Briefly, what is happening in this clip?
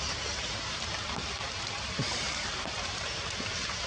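Steady rain falling on forest leaves, with scattered sharp drips landing close by at irregular intervals.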